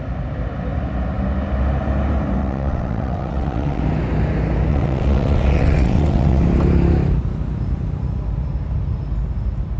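Motor vehicles passing on the road close by: an engine hum grows louder, peaks about six seconds in, and breaks off abruptly about seven seconds in.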